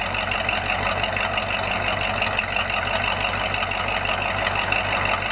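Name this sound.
truck exhaust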